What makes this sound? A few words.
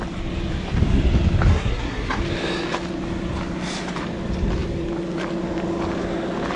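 wind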